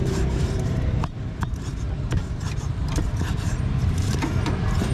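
Steel meat cleaver chopping grilled pork on a round wooden chopping block: about eight sharp, irregularly spaced chops starting about a second in, over a steady low rumble.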